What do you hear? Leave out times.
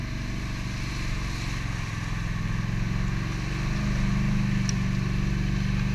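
ATV engine running as the quad rides a trail.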